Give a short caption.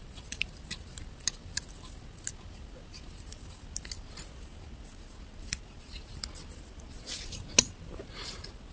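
Thin metal double-pointed knitting needles clicking and tapping against each other as stitches are worked in the round. The clicks are short, sharp and irregular.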